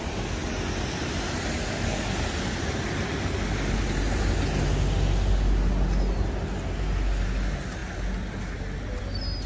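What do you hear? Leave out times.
City street traffic noise with a motor vehicle passing.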